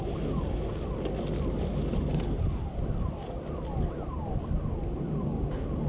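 Shipyard warning alarm sounding a short falling tone over and over, about two a second, over a steady low hum; the alarm apparently warns of a crane moving.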